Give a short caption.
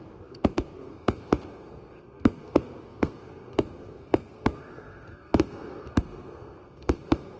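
Aerial fireworks display.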